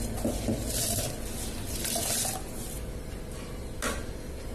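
Soaked rice tipped from a steel bowl into boiling water in an aluminium pressure cooker, with two spells of splashing hiss, then a ladle stirring it and knocking twice against the pot near the end.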